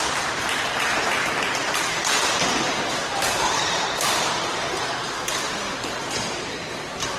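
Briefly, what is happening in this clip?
Badminton rackets striking shuttlecocks, sharp cracks at irregular intervals from this court and neighbouring ones, over the chatter and echo of a busy sports hall.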